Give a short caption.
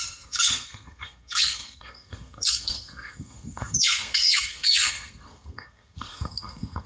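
A dog chewing a squeaky chicken-flavored chew ball, squeezing out a string of short, irregular squeaks, some sliding or wavering in pitch.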